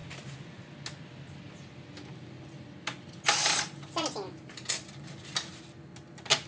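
Power drill driver running in short bursts to back out screws from a Toyota Tacoma's plastic grille and grille shroud, one burst about three seconds in and another near the end, with scattered sharp clicks in between.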